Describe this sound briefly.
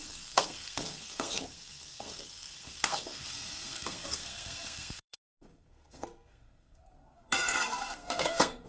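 Chopped okra frying in oil in a metal kadhai, with a steady sizzle, while a steel spoon stirs it, scraping and clicking against the pan many times.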